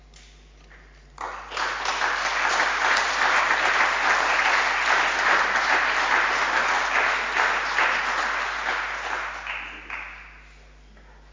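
Congregation applauding, starting suddenly about one and a half seconds in and dying away after about nine seconds.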